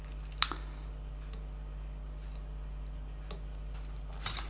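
Sparse small clicks and taps of fly-tying tools being handled at the vise: one sharp click under half a second in, fainter ticks about once a second, and a louder pair of clicks near the end, over a steady low hum.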